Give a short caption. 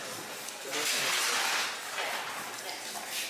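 Indistinct voices in the background.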